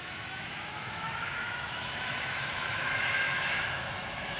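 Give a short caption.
Airbus A321neo's twin Pratt & Whitney PW1100G geared turbofans spooling up for takeoff. Rising whines climb in two steps.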